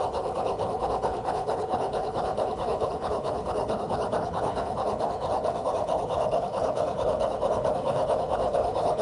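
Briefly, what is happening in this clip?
Soundtraxx Tsunami sound decoder in a Bachmann G scale Climax model locomotive playing a steady steam-engine chuff through its small onboard speaker as the train runs.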